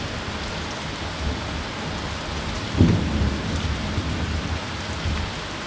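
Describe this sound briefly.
Steady rain falling on trees during a thunderstorm.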